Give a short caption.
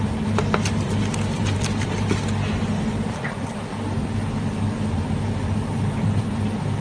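Knife cutting through charred banana leaves and crinkly aluminium foil around a baked chicken.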